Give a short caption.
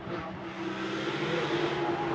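Porsche 997 GT3 Cup race car's naturally aspirated flat-six engine running hard at high revs under load, loud throughout.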